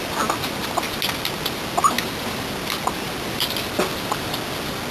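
Chickens pecking and stepping on hard, dry dirt: scattered light taps and clicks, with a few brief soft clucks from the flock.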